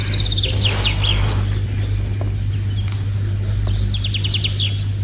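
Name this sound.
bird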